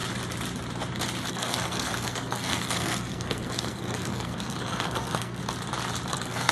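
Small clear plastic bags of diamond-painting drills crinkling continuously as a rolled bundle of them is unrolled and handled, over a faint steady low hum.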